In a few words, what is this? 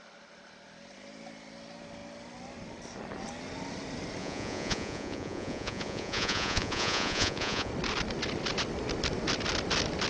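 motorcycle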